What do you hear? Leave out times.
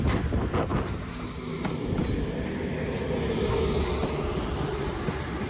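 CrossCountry Class 220 Voyager diesel-electric multiple unit passing at low speed.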